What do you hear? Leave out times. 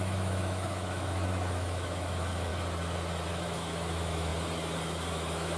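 Diesel engine of a rock-laden Hino 500 dump truck pulling hard up a steep climb.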